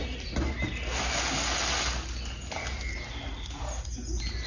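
Cats playing with a wand toy: a sharp tap about half a second in, then a second and a half of rustling, dying down to faint scuffles.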